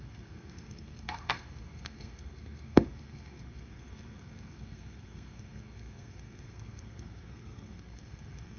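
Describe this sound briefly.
Hamilton 975 pocket watch ticking faintly, with a few sharp clicks from the watch being handled.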